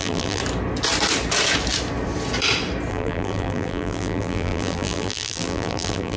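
Wax paper rustling and crinkling as a sheet is handled and laid flat on a wooden cutting board, in a few short bursts.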